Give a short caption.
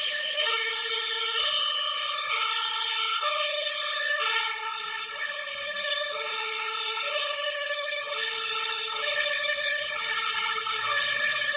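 Fire engines' two-tone sirens (German Martinshorn) sounding the alternating high-low tone.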